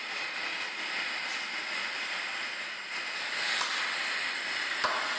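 Nile monitor lizard giving a long, steady defensive hiss while it is prodded with a broom handle. A few sharp knocks, likely the stick striking the tile floor.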